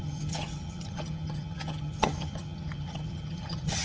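A person chewing a mouthful of cheeseburger slider: soft wet mouth clicks and smacks, with a louder smack about two seconds in and another near the end, over a low steady hum.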